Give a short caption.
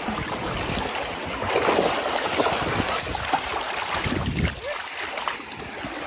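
Wind buffeting the microphone over small waves lapping at the shore.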